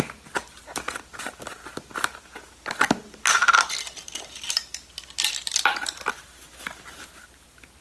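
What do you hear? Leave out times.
Spice jars and containers being handled on a kitchen cutting board.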